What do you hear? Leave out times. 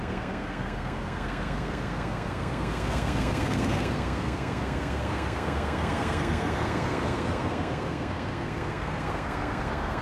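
City road traffic at a junction: a steady wash of car and truck engines and tyres on the road.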